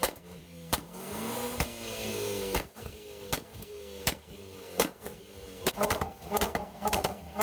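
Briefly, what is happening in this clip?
Performance car exhausts revved again and again, the engine pitch climbing and falling between blips, with sharp backfire pops.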